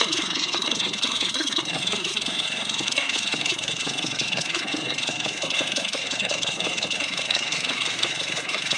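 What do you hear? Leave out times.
Griffon 125 motorcycle's air-cooled single-cylinder engine idling steadily.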